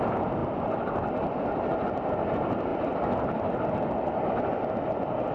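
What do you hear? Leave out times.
LMS Royal Scot class steam locomotive 46115 Scots Guardsman working hard up a steep bank into a strong headwind.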